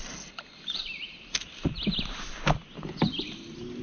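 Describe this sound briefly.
Birds chirping and calling in the woods around the lake, with a few knocks and splashes from the boat and fishing tackle.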